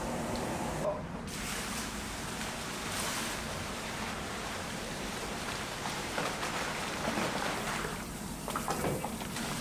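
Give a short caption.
Kitchen sounds of big steel pots of ox-bone broth: liquid sloshing and splashing as it is ladled and stirred.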